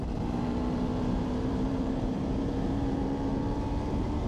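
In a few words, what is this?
dirt bike engine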